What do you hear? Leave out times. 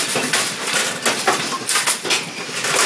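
AMF 8230 bowling pinspotter running through its cycle: a continuous clatter of metal linkages and pins knocking.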